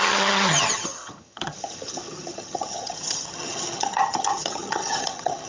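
Stick blender running in a jug of cold process soap batter with a steady hum, blending it to a thick trace for piping; it winds down and stops about half a second in. After that only a few faint soft clicks and plastic handling sounds as the thick batter is poured from the plastic jug into a piping bag.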